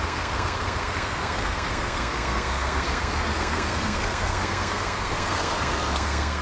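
Steady rushing of creek water pouring over a jam of logs and debris.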